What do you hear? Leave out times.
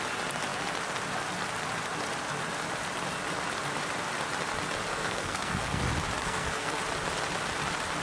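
Steady hiss of rain falling.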